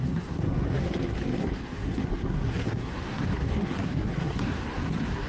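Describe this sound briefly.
Horse-drawn hay baling rig at work: the forecart engine runs steadily, driving an inline small square baler whose plunger and mechanism keep up a continuous fast clatter.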